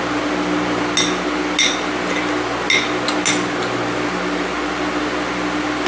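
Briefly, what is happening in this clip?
A spoon clinking against a plate during eating: about nine sharp clinks at uneven intervals, over a steady low hum.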